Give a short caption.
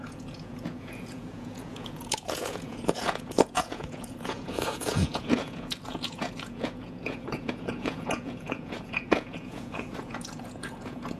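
Close-up crunching and chewing of deep-fried battered pork in soy sauce (ganjang tangsuyuk), bite after bite, with many irregular crisp crackles.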